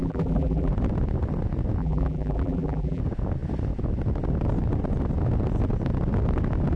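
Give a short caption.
Steady low rumble of engine and road noise inside a moving car's cabin, picked up by a dashcam's microphone.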